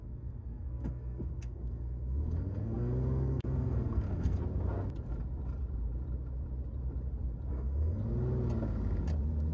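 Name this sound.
car engine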